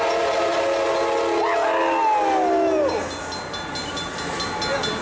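Horn of an Amtrak Pacific Surfliner diesel locomotive sounding one long chord for about three seconds at a grade crossing. Then the steady rumble of the train rolling through, with rhythmic wheel clicks near the end.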